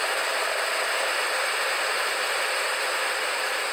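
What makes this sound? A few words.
static noise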